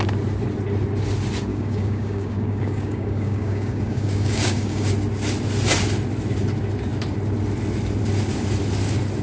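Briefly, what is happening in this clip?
Plastic bags and cellophane wrap rustling and crinkling as sweets are bagged by hand.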